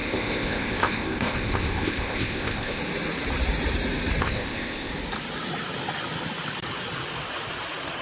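A mountain stream running steadily, with a low rumble underneath that drops away about five seconds in.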